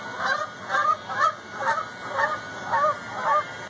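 A bird calling over and over, about eight short calls bending in pitch at roughly two a second, cut off suddenly near the end.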